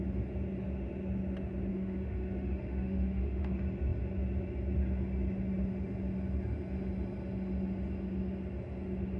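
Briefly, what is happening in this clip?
Cabin noise of a CRJ-200 regional jet taxiing: its two rear-mounted GE CF34 turbofans at idle give a steady hum over a low rumble from the ground roll.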